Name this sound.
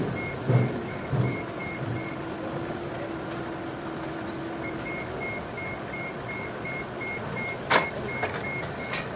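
forklift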